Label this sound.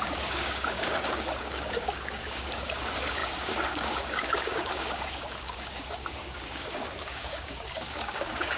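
waves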